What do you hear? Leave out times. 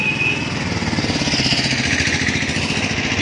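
Street traffic heard from a moving vehicle: engine and road noise run steadily, with a few honks.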